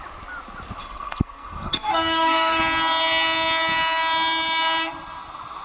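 WAP-4 electric locomotive horn sounding one long blast of about three seconds, starting about two seconds in, over the low running noise of the approaching express train.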